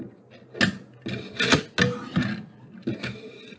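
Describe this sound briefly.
Small LEGO vehicle being handled and pushed back and forth on a paper-covered table: irregular plastic clicks and clacks of the bricks, with a few short rolling scrapes of its small rubber-tyred wheels.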